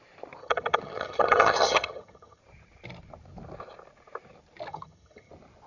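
A burst of rapid clicking and rattling lasting about a second and a half, followed by scattered fainter clicks and knocks.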